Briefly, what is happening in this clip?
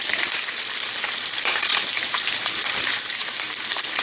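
Food frying: a steady sizzling hiss dotted with many sharp crackling pops.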